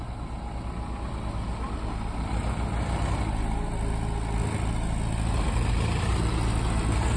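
Tractor's diesel engine running steadily under load as it drives a rotary tiller through flooded paddy mud, growing gradually louder.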